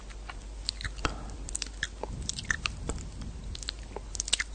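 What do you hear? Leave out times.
Fingers typing on a phone's touchscreen keyboard, a fast, irregular run of crisp taps and clicks over a steady low hum.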